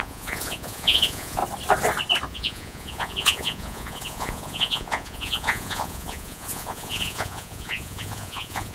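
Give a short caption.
Pied European greenfinches giving short, scattered chirps, faint and irregular.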